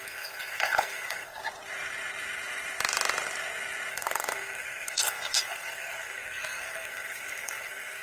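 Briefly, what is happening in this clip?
Kitchen handling sounds from sifting flour, cocoa powder and sugar through a plastic-rimmed wire-mesh sieve.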